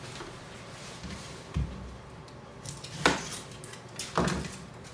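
Kitchen work: a dull knock about two seconds in, then two sharper clatters of utensils and dishes, the loudest a little past three seconds.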